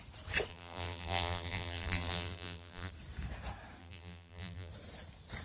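Dry fallen leaves rustling and crunching underfoot, an uneven crackle with scattered sharper crunches as the puppies run through them.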